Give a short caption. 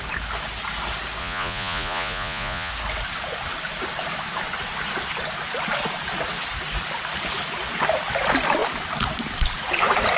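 Shallow creek water running and trickling steadily over a stony riffle.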